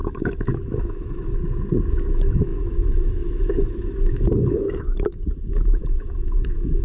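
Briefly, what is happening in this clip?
Muffled underwater rushing and rumble heard through a submerged camera, with a few brief knocks along the way.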